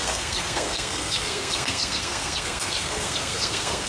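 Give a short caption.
Light rain falling steadily, with many short bird chirps scattered over it.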